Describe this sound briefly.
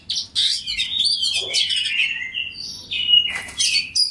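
Oriental magpie-robin (kacer) singing loudly without pause: a rapid, varied run of clear whistles and chattering notes.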